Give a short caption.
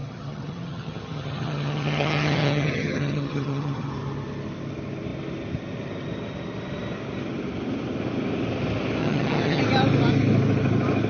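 Roadside traffic.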